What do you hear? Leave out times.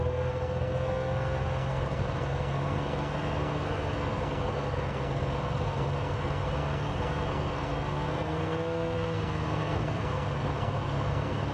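Snowmobile engine running steadily while riding a packed trail.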